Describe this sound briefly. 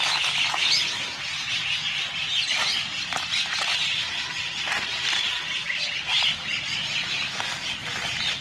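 Birds chirping, with a plastic carrier bag and paper litter rustling and crinkling as they are handled and stuffed into the bag.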